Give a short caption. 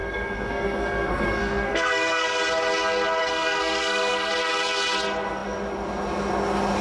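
A train rolls past with a low rumble.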